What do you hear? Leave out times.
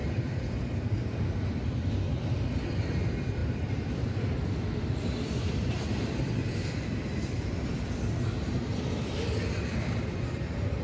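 Double-stack intermodal well cars of a CSX freight train rolling past close by: a steady, heavy rumble of steel wheels on the rails.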